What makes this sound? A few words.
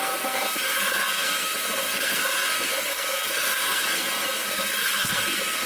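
hiss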